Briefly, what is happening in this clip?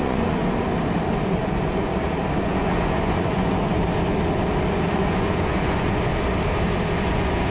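2006 Hummer H3, with its 3.5-litre inline-five engine, driving steadily across beach sand: an even engine drone mixed with tyre and wind noise.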